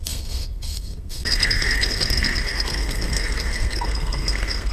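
Spinning reel on a feeder rod being cranked: a few handling clicks and rubs, then from about a second and a half in a steady whirring of the reel turning.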